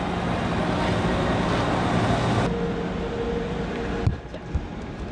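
Steady hum of a large roofed ballpark, which changes character about two and a half seconds in. Then comes one sharp, loud smack of a baseball during practice, with a fainter knock about half a second later.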